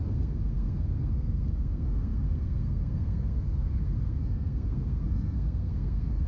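Steady low rumble inside the cabin of an Airbus A320 in flight: the jet engines and the air rushing past the fuselage, heard from a window seat.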